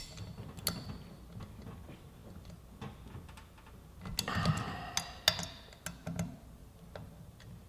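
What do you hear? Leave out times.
Hand ratchet with a hex bit clicking in short runs and clinking on steel as the brake rotor's mounting bolts are tightened one after another. Sharp separate ticks come throughout.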